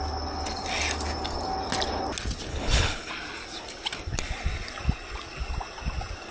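Small water sounds, drips and light sloshing, with a few sharp clicks and short low knocks; one click about four seconds in is the loudest.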